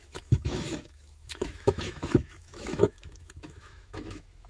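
A wooden stick stirring thick, wet cement paste in a mixing bucket: several short wet slaps and scrapes at irregular intervals. The paste is plain cement and water worked to a custard-like consistency.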